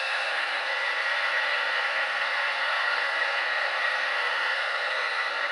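MSR Dragonfly liquid-fuel stove burning white gas at full blast with both valves wide open: a loud, steady rushing roar of the burner, even throughout, strongest in the upper-middle range.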